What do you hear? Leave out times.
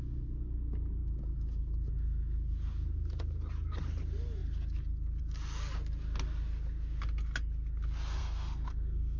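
A tuned SEAT Ibiza Cupra's turbocharged four-cylinder engine idling steadily, heard from inside the cabin.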